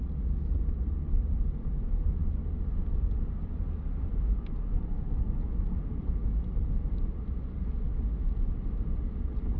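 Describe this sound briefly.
Steady low rumble of a car's engine and tyres on a wet road, heard from inside the cabin.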